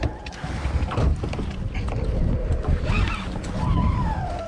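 A dog whining close to the microphone, a thin wavering whine that rises and falls in pitch in the second half, over wind and water rumble on the boat, with a single knock about a second in.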